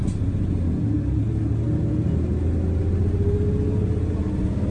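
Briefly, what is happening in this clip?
Nissan Diesel Space Runner city bus running, its diesel engine giving a steady low rumble.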